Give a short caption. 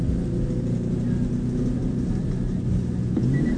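2020 Subaru BRZ's flat-four boxer engine running under way, heard from inside the cabin with road rumble.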